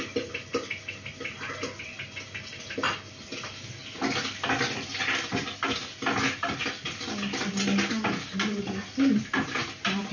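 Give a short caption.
A utensil repeatedly clacking and scraping against a frying pan on a gas stove as food is turned, over a low sizzle of frying.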